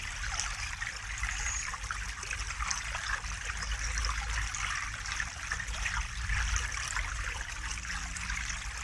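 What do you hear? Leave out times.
Small woodland brook trickling and splashing over a low step among tree roots, a steady water sound.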